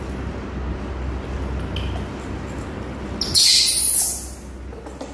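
A young macaque gives one loud, shrill squeal lasting about a second, a little past halfway through. Before it there are only faint clicks of a knife peeling a persimmon over a low room hum.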